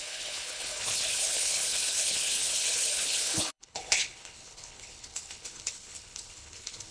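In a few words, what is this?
frying rice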